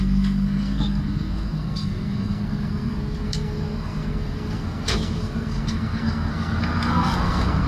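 MAZ-103 city bus running, heard from inside the cabin as it pulls away from a stop and drives on: a steady low drone that shifts in pitch a few times, with a few sharp knocks or rattles.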